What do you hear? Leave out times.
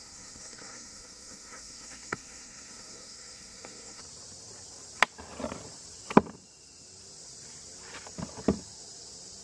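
Insects droning steadily at a high pitch, with scattered sharp taps and knocks from the cardboard box and its flap being handled.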